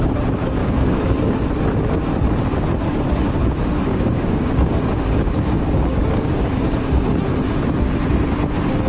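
Yamaha sport-touring motorcycle engine running steadily at highway cruising speed, with wind rushing over the helmet-mounted microphone.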